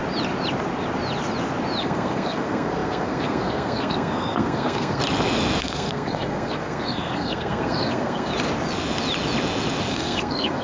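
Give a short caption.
A brood of young chicks peeping continuously, many short high notes that each drop in pitch, while the Orpington hen clucks softly as they forage. A few sharp clicks stand out.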